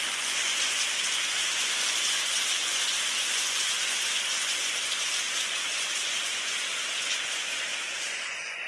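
Torrential rain pouring down in a steady, dense hiss. Near the end the sound thins out and drops in level.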